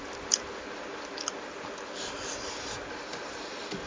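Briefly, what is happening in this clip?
Eating rice and curry by hand from a steel plate: fingers scrape and gather rice on the metal, with chewing and a few scattered sharp clicks over a steady low hum.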